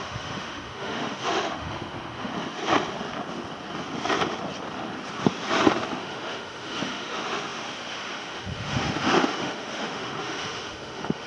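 Steady outdoor rushing noise with about five brief louder surges.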